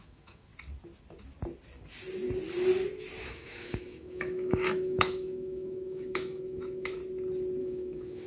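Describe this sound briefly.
Small clicks and rubbing of a metal bolt being handled and fitted into an aluminium intake manifold.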